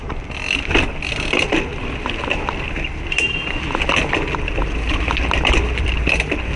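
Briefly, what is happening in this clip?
Mountain bike being ridden over a rough, wet dirt trail: tyres crunching over the ground with irregular clicks and knocks from the bike, over a low steady rumble.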